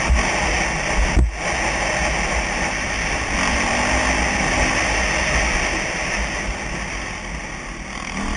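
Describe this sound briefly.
KTM enduro dirt bike engine running on a trail ride, heard from a helmet-mounted camera with wind rush.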